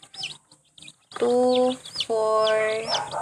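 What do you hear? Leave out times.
Newly hatched chicks peeping in short, high chirps.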